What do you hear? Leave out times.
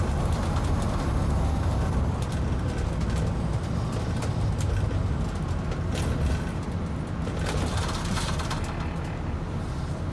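2021 MCI D4500CT commuter coach's diesel engine and road noise, heard from the front seat inside the cabin.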